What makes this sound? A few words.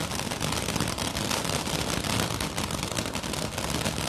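firework fountain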